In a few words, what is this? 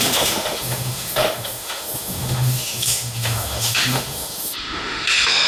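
ratchet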